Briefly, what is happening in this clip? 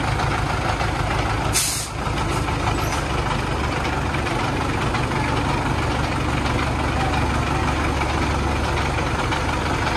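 Diesel engine of a homemade three-wheeled công nông dump truck running steadily while the tipper bed is raised on its hydraulic rams.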